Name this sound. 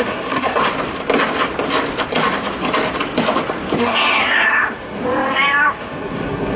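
cat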